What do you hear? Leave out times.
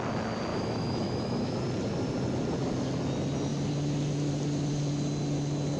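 Electric motor and propeller of a homemade radio-controlled FT Simple Cub seaplane running steadily.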